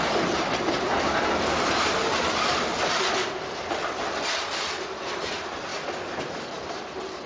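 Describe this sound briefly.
Freight train of tank cars and boxcars rolling past close by, the wheels clattering steadily over the rail joints.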